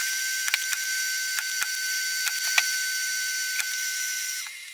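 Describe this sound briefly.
A powered desoldering tool runs with a steady high whine and hiss while the old IGBT transistors are taken off the circuit board.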